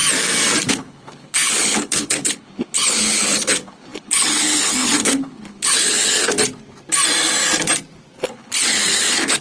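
Cordless drill boring holes through wooden wall studs for electrical cable. It runs in seven short bursts of about a second each, with brief pauses as it moves from one stud to the next.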